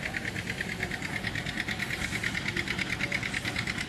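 Small walking beam steam engine running, with a fast, even beat over a low rumble.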